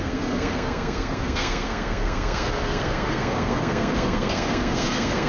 short walk through Oldenburg main station, starting at the main entrance hall
(Sony PCM D50, DPA4060)